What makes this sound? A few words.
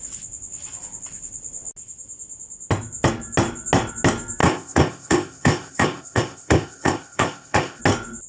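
hammer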